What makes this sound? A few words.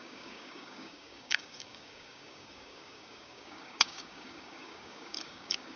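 cleaver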